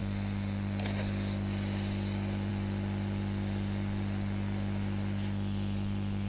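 Hot-air rework gun blowing a steady hiss of hot air onto a circuit board, over a steady low hum, while it reflows the solder under a surface-mount EEPROM chip so the chip settles onto its pads. The hiss stops about five and a half seconds in.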